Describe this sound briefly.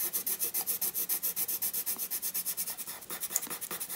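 Green coloured pencil shading back and forth on paper, colouring in an area.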